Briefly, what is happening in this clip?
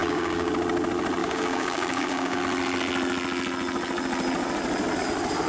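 Bell 206 JetRanger helicopter flying low with its two-bladed main rotor and turboshaft turbine running, making a spraying pass and flying overhead.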